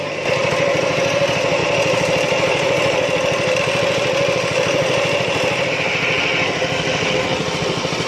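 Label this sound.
boat engine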